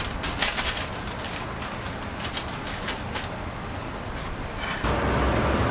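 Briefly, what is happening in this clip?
Metal spatula and utensils clattering and scraping on a flat-top griddle.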